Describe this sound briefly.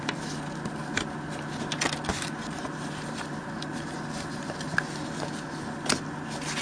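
Envelope paper handled by hand.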